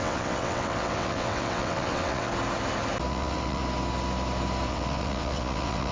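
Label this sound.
fire engine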